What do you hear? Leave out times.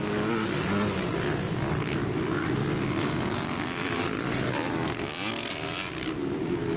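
Several motocross dirt bikes riding a track, their engines revving up and down through corners and jumps. The engines overlap, each one's pitch rising and falling again and again.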